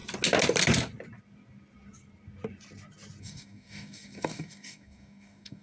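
Clicks and knocks from a sewing machine's mechanism being turned over slowly by hand to check the feed-dog timing: a quick cluster of loud clicks about half a second in, then a few faint ticks.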